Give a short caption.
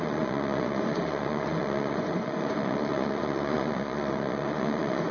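Engine of an aquatic weed-harvesting machine and its shore conveyor running steadily, the hum shifting in pitch and level abruptly a few times.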